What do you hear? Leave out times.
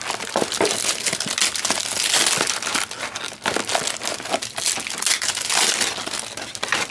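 Panini Select trading-card pack wrappers being torn open and crinkled by hand, in bursts of crackling rustle with sharp ticks and short pauses between.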